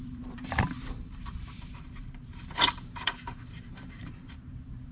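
Small metal parts clicking and rattling as a spring-loaded kickstand is pushed into its thrust-vector bracket by hand: a few separate sharp clicks, the loudest about three seconds in, over a steady low hum.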